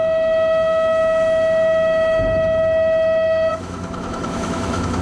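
A passenger ferry's horn sounding one long steady blast that cuts off about three and a half seconds in, leaving the lower hum of the ship's engine.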